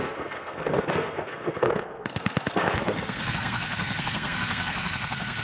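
AH-64 Apache helicopters flying past, their rotors beating in a fast, even chop. About halfway through, a steady high turbine whine comes in over a continuing rotor beat.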